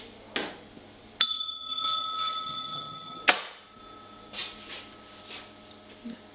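A small service bell is struck twice, about two seconds apart. The first ring holds steady until the second strike, which then fades away over a couple of seconds. A few light knocks and a steady low hum lie underneath.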